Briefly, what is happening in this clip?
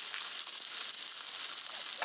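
Food sizzling in a frying pan: a steady hiss with small, irregular crackles.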